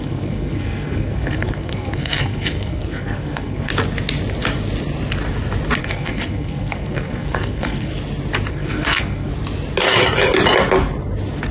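Kitchen scissors cutting across the folded paperboard top of a tofu carton: scattered light snips and clicks, then a louder crackly burst lasting about a second, around nine and a half seconds in.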